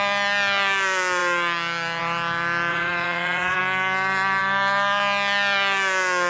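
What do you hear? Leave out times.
Two-stroke glow engine of a control-line model plane, a Magnum .40 FSR, running steadily in flight.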